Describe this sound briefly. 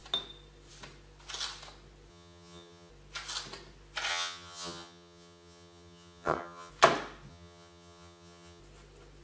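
A plastic spoon scraping and tapping against a ceramic mortar and a plastic bowl as a dry mixture is spooned from one to the other, in short irregular scrapes.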